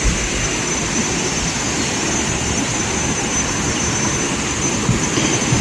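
Steady tropical-forest ambience: an even hiss with a constant high-pitched insect drone above it.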